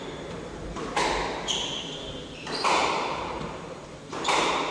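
Squash rally: the ball is struck by rackets and smacks off the court walls, three loud hits about a second and a half apart with lighter knocks between, each ringing on in the enclosed court. Short high squeaks of shoes on the wooden floor follow some of the hits.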